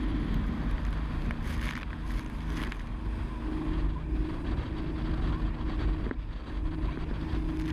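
Small speedboat's engine running steadily at speed, with wind buffeting the microphone and the hull slapping through choppy water, giving a few sharp knocks.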